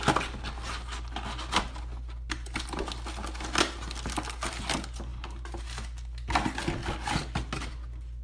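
Cardboard hobby box of 2016-17 Panini Select basketball cards being opened by hand, with its foil-wrapped packs rustling as they are taken out and set down on a wooden table. The sound is a run of irregular crinkles and sharp clicks.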